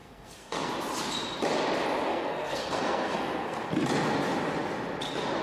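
Tennis balls struck and bouncing on an indoor court: sharp knocks, several followed by a short high ring. A loud rushing noise starts suddenly about half a second in and continues under them.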